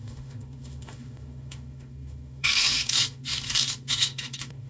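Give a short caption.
Crisp crunching and rustling of napa cabbage leaves as a layered stack of cabbage, perilla leaves and beef is handled.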